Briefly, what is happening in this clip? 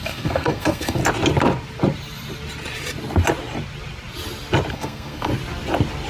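Irregular plastic clicks, knocks and scrapes as a fuel pump's plastic lock ring is fitted over the pump flange on the fuel tank and worked round by hand, several at a time, some sharp and loud.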